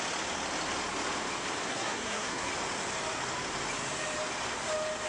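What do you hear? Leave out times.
Milk tanker semi-truck's diesel engine running as it pulls slowly into an enclosed receiving bay, under a loud, steady noise that fills the whole range.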